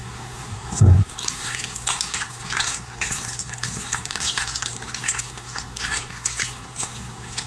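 A single thump about a second in, then irregular wet squelches and slaps as a hand turns raw chicken pieces over in a milky liquid marinade.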